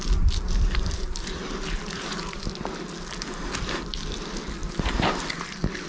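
Bare hands patting and smoothing wet soil-and-water mud around the rim of a pit, with small scrapes and scattered clicks of grit and crumbs of earth.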